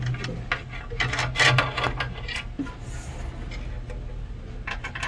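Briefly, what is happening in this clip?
Scattered small metallic clicks and taps of a 2.5 mm hex driver and screws being worked loose inside a resin 3D printer's metal housing.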